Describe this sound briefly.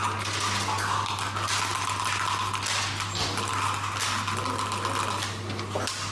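Backgammon checkers clacking and sliding on a wooden board, with dice thrown onto the board: a long run of short sharp clicks and knocks. A steady low electrical hum runs underneath.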